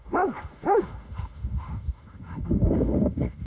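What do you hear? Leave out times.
Dogs playing rough in grass.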